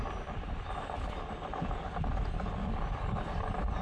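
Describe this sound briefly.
Footsteps walking along a dirt and grass trail, with a low, uneven rumble and rustle from the camera being carried.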